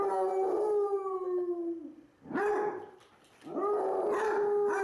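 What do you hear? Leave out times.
Two basset hounds howling back and forth, about a dozen long howls with short pauses between them, each starting abruptly and sliding slowly down in pitch.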